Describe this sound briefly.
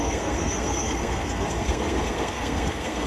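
A Class 33 diesel locomotive and a rake of old goods wagons roll slowly past with a steady rumble, their wheels clicking over the rail joints.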